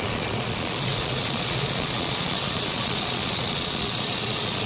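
Engine of a truck-mounted crane running steadily at idle: an even low hum with a broad hiss over it.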